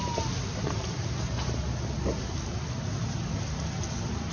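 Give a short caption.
Steady outdoor background noise, a low rumble with an even hiss.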